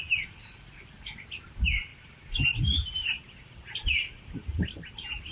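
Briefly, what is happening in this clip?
Small birds chirping in short, quick notes throughout.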